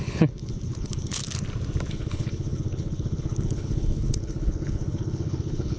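Small boat engine running steadily with a fast, even low rumble, with a few sharp clicks and crackles from handling the fish and lure.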